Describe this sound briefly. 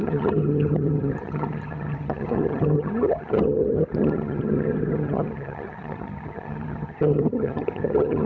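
Muffled underwater sound as heard through a submerged camera: water churning and gurgling, with frequent sharp knocks and clicks, the sound mostly dull and deep with little treble.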